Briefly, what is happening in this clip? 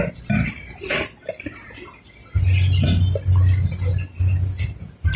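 Eating rice by hand from a glass plate: scattered small clicks and taps as fingers gather the rice against the glass.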